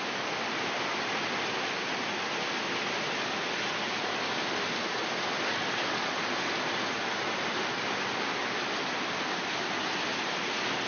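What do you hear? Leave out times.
Heavy downpour: dense rain falling on the ground and roof in one steady, even hiss.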